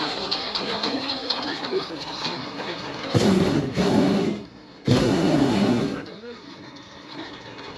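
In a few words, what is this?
propane burner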